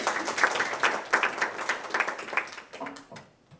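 Audience applauding, many hands clapping together, then dying away about three seconds in.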